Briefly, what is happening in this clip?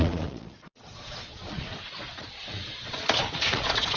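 Live carp tipped from a landing net into a plastic crate, flapping and slapping against the plastic while water splashes.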